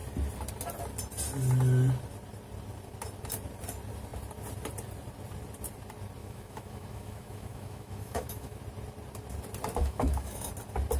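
Scattered light clicks and knocks from a point-of-sale touch screen unit's casing and stand as it is tilted and shifted by hand, busier near the end. A brief low hum of a voice comes about two seconds in.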